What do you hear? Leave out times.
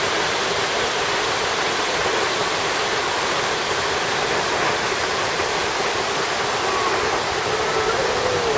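Steady rush of a small waterfall cascading over rocks into a pool below.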